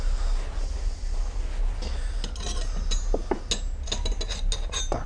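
Metal clutch parts from a Harley-Davidson Evolution (steel and friction plates, spring, pressure plate) clinking and knocking against each other as they are handled, a scattering of clicks in the second half with a sharper clink near the end, over a steady low hum.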